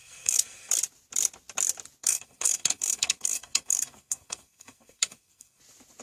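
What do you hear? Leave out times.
Ratcheting screwdriver backing out a stereo mounting screw.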